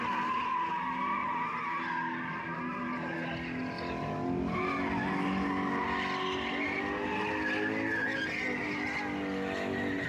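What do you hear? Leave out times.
BMW sedan drifting in donuts: the engine revs hard, its pitch rising and falling with the throttle, while the rear tyres squeal steadily against the asphalt.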